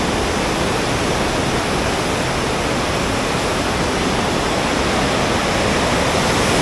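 Raging mountain river in spate rushing over rapids: a steady, even rush of water.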